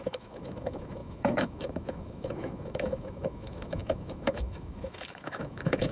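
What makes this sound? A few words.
power tool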